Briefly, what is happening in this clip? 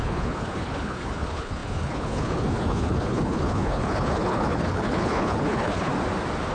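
Heavy surf crashing and surging against a seawall, with wind.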